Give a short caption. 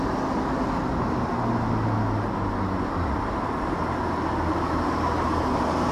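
Steady distant engine roar that swells and eases slowly.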